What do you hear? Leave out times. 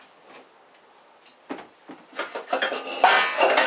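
Dishes clinking and clattering as a glass plate is pulled out from among others.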